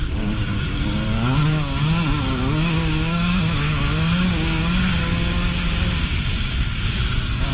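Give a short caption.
1989 Suzuki RM125's two-stroke single-cylinder motocross engine ridden hard, revving up and easing off again and again, its pitch rising and falling in repeated sweeps.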